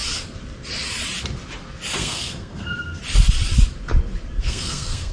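Aerosol can of Flex Seal liquid rubber spraying in about five short bursts of hiss, the can nearly empty. A brief low rumble of wind on the microphone comes about midway.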